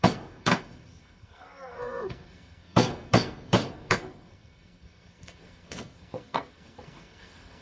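Hammer striking a steel bolt used as a punch, driving the old wooden handle out of an axe head held in a vise. Two sharp metallic blows, then a quick run of four, then lighter taps near the end.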